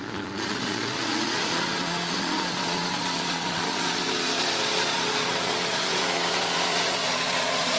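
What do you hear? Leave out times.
Dodge Ram pickup engine idling at the line with a few blips of the throttle.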